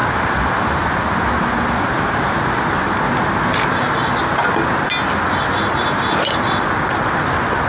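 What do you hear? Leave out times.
Scattered light metallic clinks and taps, the kind made by tools and hardware being handled during carpentry on a ladder.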